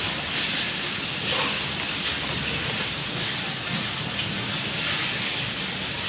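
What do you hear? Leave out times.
Steady, even machinery noise on a factory floor, with a few faint clicks as plastic plug shells are handled at the machine.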